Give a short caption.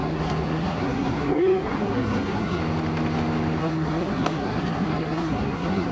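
Diesel engine of an LDH1360 diesel-hydraulic shunting locomotive running steadily, heard from the cab as it rolls through the yard.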